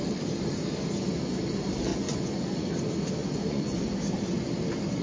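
Steady cabin noise inside an Airbus A320-200 taxiing slowly onto its stand: the jet engines running at idle together with the air-conditioning, a deep even rumble with a faint thin high whine held through it.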